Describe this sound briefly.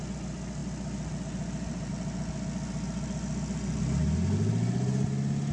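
Fuel-injected Buick Fireball straight-eight racing engine, bored and stroked to 367 cubic inches, idling steadily.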